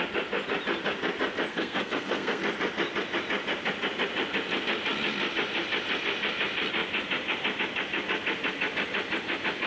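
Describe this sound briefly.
GWR 5101 class 2-6-2 tank engine No. 5199 working hard with a short goods train.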